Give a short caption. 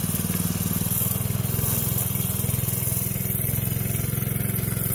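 TrailMaster Storm 200 mini bike's 196cc single-cylinder engine running under throttle as the bike pulls away.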